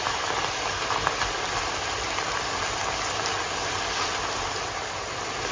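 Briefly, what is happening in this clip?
Mushrooms and tenderstem broccoli simmering in soy and oyster sauce in a wok, a steady bubbling sizzle as the sauce cooks down.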